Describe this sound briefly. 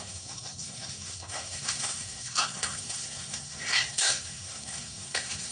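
Food frying in a pan with a steady sizzle.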